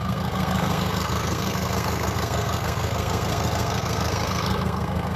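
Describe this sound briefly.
Yanmar 4CHK four-cylinder marine diesel engine idling steadily on a test run.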